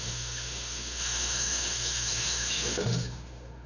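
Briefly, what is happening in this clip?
Bathroom tap running into a ceramic sink while hands are rinsed under the stream, the water splashing off them.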